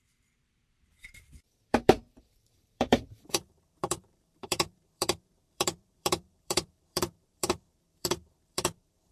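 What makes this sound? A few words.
woodworking hand tool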